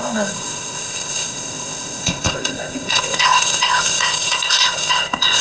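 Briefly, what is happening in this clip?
Hot tadka (spiced oil tempering) sizzling as it goes into a steel bowl of moong dal.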